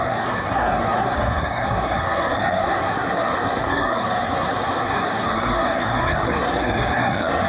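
Heavy truck engines running steadily at low speed while hauling a building along the road.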